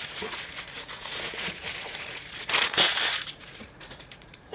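Thin plastic wrapping crinkling and rustling as it is handled and pulled off a Funko Soda figure, loudest about three seconds in, then stopping. A short knock near the end.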